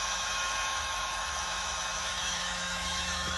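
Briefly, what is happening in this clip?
Small handheld electric mini air blower running with a steady whine, blowing air through a long thin nozzle over wet acrylic pouring paint to push and spread the paint.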